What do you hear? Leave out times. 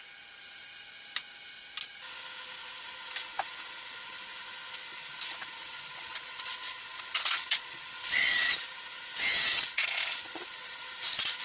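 Woodworking assembly sounds: scattered clicks and knocks of plywood parts, clamps and tools being handled, with several short hissing bursts.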